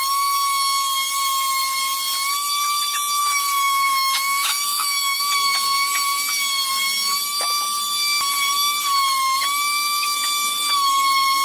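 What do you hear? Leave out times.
Corded orbital sander running on pallet wood with a steady high-pitched whine whose pitch dips and wavers slightly as it is worked.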